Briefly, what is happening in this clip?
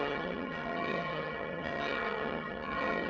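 Church bells pealing, several bells ringing at once with their strokes overlapping in a steady, continuous peal.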